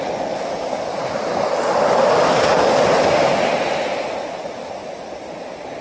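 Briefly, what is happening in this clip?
Ocean surf breaking and washing up a sandy beach.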